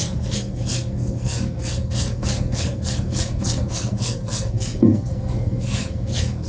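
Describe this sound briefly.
A paintbrush scrubbing chalk-style paint onto a wooden bookshelf.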